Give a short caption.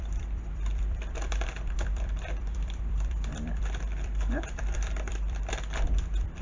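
A small plastic sachet of paper gift tags being opened and the tags handled.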